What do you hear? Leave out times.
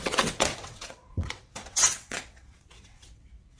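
A deck of oracle cards being shuffled by hand: bursts of rapid card clicks, about six of them, with short pauses in between.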